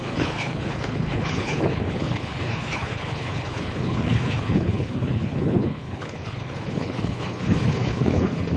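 Motorcycle engine running at steady riding speed, with wind noise on the microphone.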